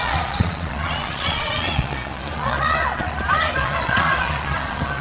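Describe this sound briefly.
Busy indoor volleyball hall: many overlapping voices of players and spectators, sneakers squeaking on the court floor, and thuds of volleyballs being hit and bouncing, all in a large echoing space.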